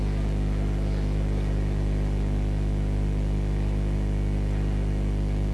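Steady electrical mains hum with a stack of evenly spaced overtones and a faint hiss, with no ball strikes or other events.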